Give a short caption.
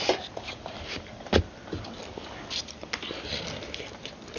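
Close-up eating sounds: ramen noodles slurped, chewing and biting, and scattered sharp clicks of forks against the noodle cups.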